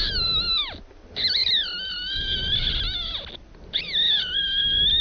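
A pet animal giving three long, high-pitched cries, each drawn out for one to three seconds and bending in pitch, the first short and falling off, the last held longest.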